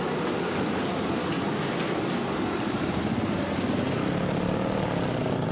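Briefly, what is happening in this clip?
Road traffic with tour buses and trucks passing, and bus 'telolet' horns sounding their multi-note tunes.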